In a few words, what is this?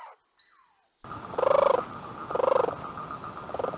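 camel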